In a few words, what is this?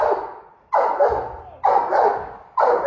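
dog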